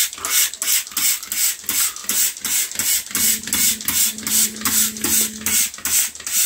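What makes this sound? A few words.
spray bottle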